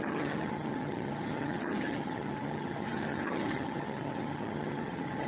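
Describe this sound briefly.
A pressure washer's motor and pump running steadily.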